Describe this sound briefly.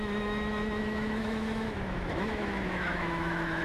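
Rotax DD2 kart's two-stroke engine at racing speed.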